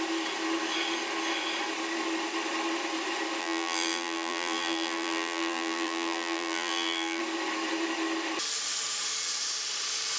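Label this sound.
belt grinder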